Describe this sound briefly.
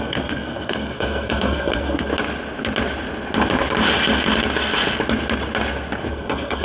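Many fireworks going off at once: a continuous barrage of sharp bangs and crackling, with aerial shells bursting in the sky.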